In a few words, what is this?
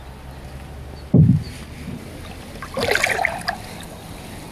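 kayak paddle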